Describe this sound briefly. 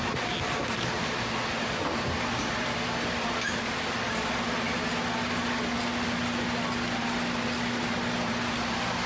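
Steady mechanical hum with a low, even tone under a soft hiss.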